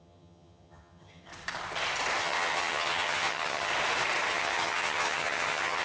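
The last faint notes of a chamber ensemble die away, then an audience breaks into applause about one and a half seconds in, a dense, even clapping.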